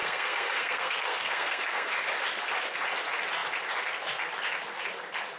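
Seated audience applauding, a dense patter of many hands clapping that gradually dies away toward the end.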